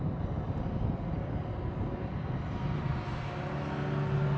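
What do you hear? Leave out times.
Rally car engines revving hard as cars pass at speed, with the pitch climbing and stepping with gear changes.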